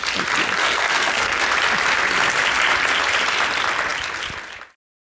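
Audience applauding. The clapping fades out and stops about five seconds in.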